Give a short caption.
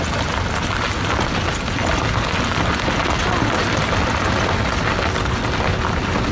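Continuous crackling crunch of a gravel path under movement, over a steady low rumble.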